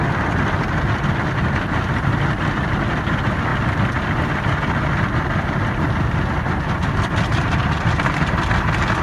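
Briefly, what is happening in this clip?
Belanger in-bay automatic car wash: a spinning cloth side brush and water spray scrubbing a truck's windows, heard from inside the cab as a steady wash noise over a low rumble.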